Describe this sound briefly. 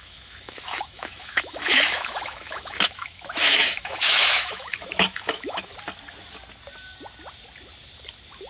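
Fish feed pellets scattered onto a pond.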